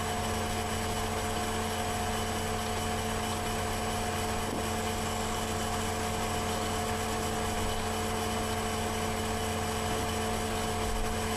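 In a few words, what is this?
mains hum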